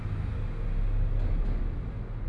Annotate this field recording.
Walking in the underpass, Traffic Noise, Zoom H4n+ Soundman OKM II